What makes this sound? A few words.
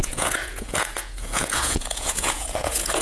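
ice eating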